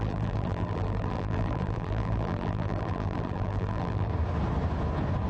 Recorded from inside a car going ~65MPH with a broken Skullcandy headset microphone. All windows were open.
Car, driving, noise, open, white, whitenoise, wind, window, windows